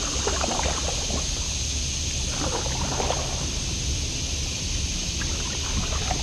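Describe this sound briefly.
Kayak paddle strokes in still water.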